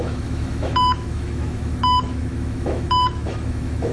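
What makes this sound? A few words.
patient monitor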